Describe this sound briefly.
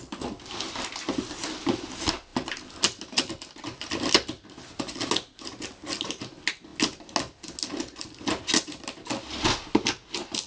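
Scissors snipping and scraping as they cut open a cardboard shoebox, heard as a dense, irregular run of quick clicks and crackles.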